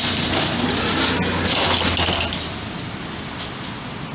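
Folding doors of a Tatra KT3UA tram working with a loud noisy clatter about one and a half seconds in, over the tram's steady low hum, which dies away shortly after.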